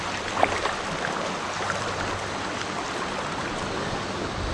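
Small sea waves washing and lapping against a rocky shoreline, heard as a steady wash of water noise. There is a single sharp click about half a second in, and wind starts buffeting the microphone right at the end.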